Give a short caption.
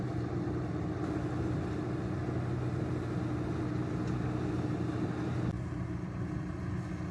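New Holland combine harvester running steadily while harvesting rice, a constant engine note with the rush of its cutting and threshing machinery.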